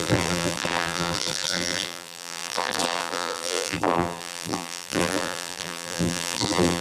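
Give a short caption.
Irregular clatter and knocks of camping cooking gear being handled on a table: a Jetboil pot, a gas canister and its small stove.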